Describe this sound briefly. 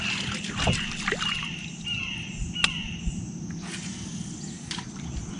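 Outdoor river ambience: a steady high-pitched insect chorus.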